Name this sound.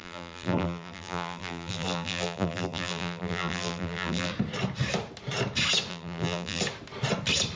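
woodworking tools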